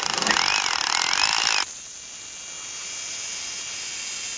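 Rotary hammer drill boring a masonry bit through a concrete block: a loud hammering grind for about the first two seconds, then a quieter, steadier run.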